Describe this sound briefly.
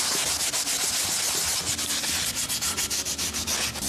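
Scotch-Brite abrasive pads scrubbed quickly back and forth over a bare metal engine casting, a fast run of scratchy strokes from several hands at once, scuffing off loose dirt and flaking rust to prepare the metal for paint.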